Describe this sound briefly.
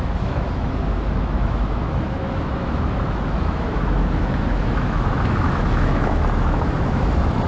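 Steady low rumble of a moving vehicle.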